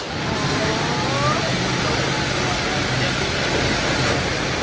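Mine cage lift running: a steady, loud mechanical hum and rumble, with a sharp knock just after the start.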